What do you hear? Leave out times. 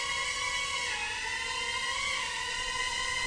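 Kai Deng K130 mini egg quadcopter hovering: its tiny motors and propellers make a steady high whine.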